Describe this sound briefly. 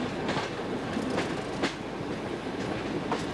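Passenger train running along the track, a steady rumble with an irregular stream of sharp clicks from the wheels passing over rail joints, heard from an open carriage window.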